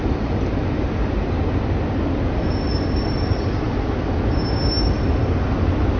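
Steady low rumble of distant city traffic, with a couple of faint, brief high-pitched tones about two and a half and four and a half seconds in.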